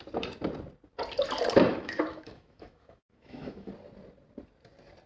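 Water splashing and sloshing in a sink as plastic toy trucks are pushed through it, with sharp knocks and scrapes of the plastic against the basin, in uneven spurts that are loudest about a second in.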